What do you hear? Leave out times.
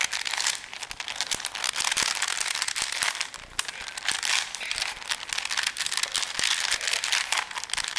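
Plastic 4x4 Rubik's cube being scrambled by hand: a fast, irregular run of clicks and rattles as its outer layers are turned over and over.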